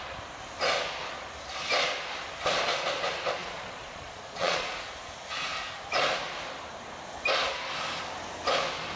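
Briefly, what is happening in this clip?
Narrow-gauge 2-6-2T steam tank locomotive 12A working hard to restart a loaded train on a steep 1 in 30 grade after stalling on slippery rails.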